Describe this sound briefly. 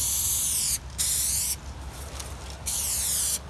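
Aerosol spray paint can hissing in many short and longer bursts, starting and stopping again and again as outlines are painted.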